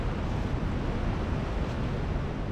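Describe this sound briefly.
Steady rushing noise with a fluctuating low rumble.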